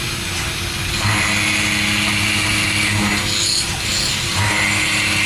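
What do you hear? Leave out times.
WFL M60 CNC mill-turn machine cutting metal: steady spindle and cutting whines that change pitch between passes, with two rising whines.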